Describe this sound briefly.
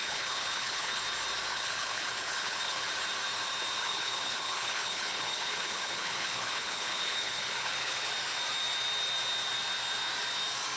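Handheld electric hair dryer running steadily with a thin high whine, blowing on a dog's damp fur to dry it.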